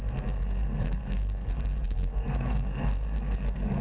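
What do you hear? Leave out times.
Steady wind and road rumble on a handlebar-mounted camera of a bicycle riding beside a dual carriageway, mixed with cars passing in the next lanes.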